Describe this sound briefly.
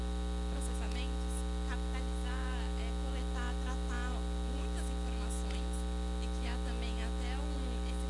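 Loud, steady electrical mains hum with a low buzz that does not change. Faint, indistinct voices lie underneath it.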